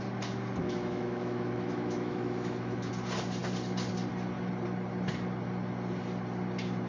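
A microwave oven running with a steady electrical hum, defrosting frozen food; its hum shifts slightly about half a second in. Scattered light clicks and knocks of things being handled on the counter.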